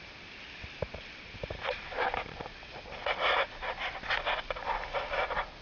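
A flat floor mop is sliding and scraping over a wooden floor in uneven strokes. There are two sharp knocks, about two and about three and a half seconds in.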